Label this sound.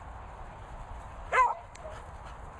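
dog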